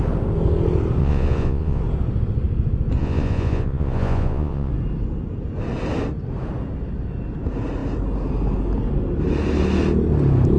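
Yamaha Aerox scooter ridden at road speed: a steady rush of wind and road noise over the running engine. Near the end the engine sound grows louder and its pitch wavers up and down.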